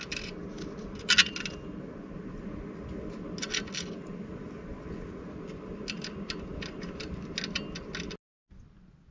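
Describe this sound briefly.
Scattered small clicks and light metallic rattles of crimp connectors and wires being handled and pushed onto the terminals at the back of gauges, over a steady low hum.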